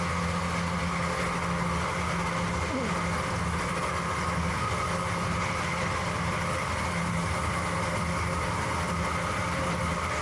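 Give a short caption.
Electric pig-feed mixing machine running with a steady hum while freshly mixed feed is discharged through its chute into a sack.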